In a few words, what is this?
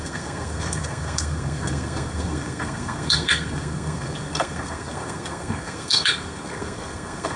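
clicker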